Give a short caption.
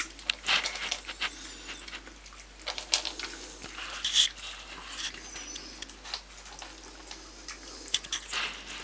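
Two cats eating wet cat food from bowls: soft, irregular chewing, smacking and licking, with small clicks.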